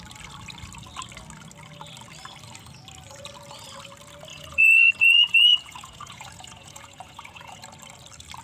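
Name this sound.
thrush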